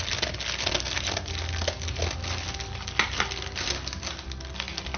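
Plastic bread packet crinkling and rustling in a steady run of quick crackles as it is cut open and handled and a hand reaches in for the bread.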